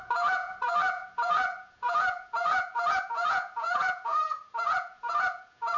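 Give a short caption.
Goose call blown in a steady run of double clucks.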